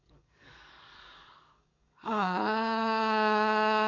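A woman's audible breath, then a long, loud, open-mouthed sung tone that starts a little over two seconds in, dips briefly in pitch and then holds one steady note.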